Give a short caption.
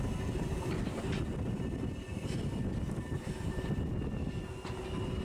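LNER A4 Pacific steam locomotive 4464 'Bittern' rolling slowly past with its tender: a steady low rumble of wheels on rail under a constant hum, with a few clicks.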